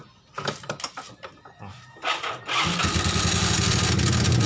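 Light metallic clicks and taps as a motorcycle clutch basket is worked by hand onto its shaft. About two and a half seconds in, an engine starts up and runs steadily, the loudest sound.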